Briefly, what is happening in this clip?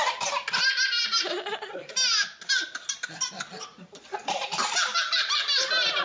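A one-year-old baby laughing hard in two long, rapid belly-laugh bouts.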